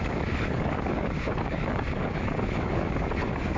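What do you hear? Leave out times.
Wind buffeting the microphone over the steady rumble of a moving truck, heard from its open cargo bed.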